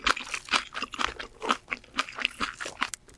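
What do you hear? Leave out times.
Close-miked eating of ramen noodles.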